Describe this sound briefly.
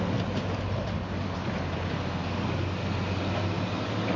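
Demolition machinery running: a steady engine drone with a few sharp knocks now and then.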